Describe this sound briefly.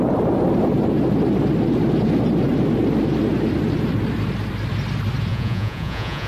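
Thunder rolling.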